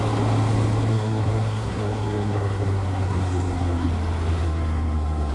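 Suzuki Bandit motorcycle's inline-four engine running, with wind and road noise on the helmet microphone. Its steady low engine note drops in pitch about one and a half seconds in as the bike eases off approaching queued traffic.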